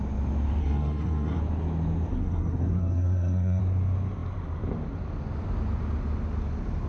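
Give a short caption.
City street traffic heard from a moving bicycle, with steady wind and road noise.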